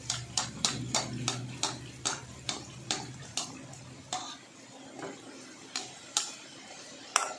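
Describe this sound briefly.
Hot oil sizzling as a wheat poori deep-fries in a kadai, with a perforated skimmer tapping quickly against the poori and pan as it is pressed to puff.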